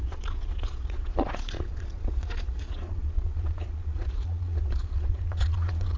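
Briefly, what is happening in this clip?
Close-up eating sounds of crusty bread: crisp crunches and bites at irregular intervals, with chewing in between, over a steady low hum.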